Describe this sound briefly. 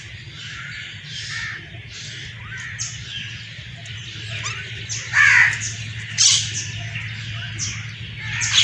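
A flock of mynas calling as they feed: a continual run of short harsh calls and squeaky chirps.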